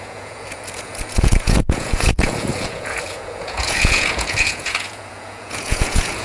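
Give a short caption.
Shredded paper, cardboard, plastic scraps and coins being dropped onto a carpet, making scattered rustles, crackles and knocks.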